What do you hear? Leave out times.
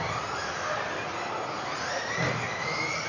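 Several electric RC off-road cars racing together, their motors whining high and gliding up and down in pitch as they accelerate and slow, over tyre noise. A few low thumps come through.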